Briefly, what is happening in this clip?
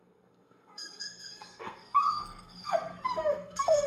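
Siberian husky whining and yowling.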